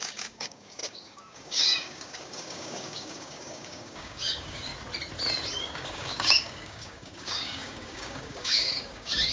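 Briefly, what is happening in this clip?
Caged canaries chirping in short high calls and fluttering their wings inside wire cages, with sharp clicks and rustling throughout.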